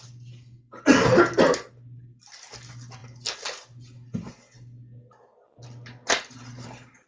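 Hands handling and opening cardboard hockey card boxes and their packs: scattered rustles and clicks, with one loud rough burst about a second in.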